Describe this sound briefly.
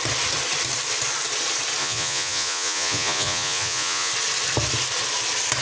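Chopped tomato and onion frying with a steady sizzle in a stainless steel pot, stirred with a metal spoon.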